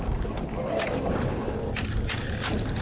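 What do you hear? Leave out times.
Spinning reel clicking and rattling irregularly as a hooked fish is fought on it.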